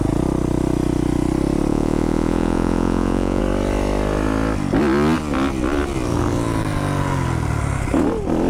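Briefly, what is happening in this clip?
Dirt bike engine heard from the rider's seat.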